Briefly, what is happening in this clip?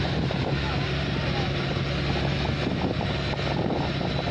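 Motorboat engine running steadily while towing a parasail, with wind over the water.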